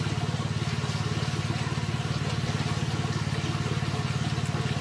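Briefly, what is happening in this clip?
A steady low mechanical hum, unchanging in pitch and level.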